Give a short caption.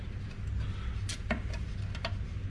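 Hands fitting parts onto an intake manifold: scattered sharp clicks, light knocks and short scrapes of metal fittings against the manifold.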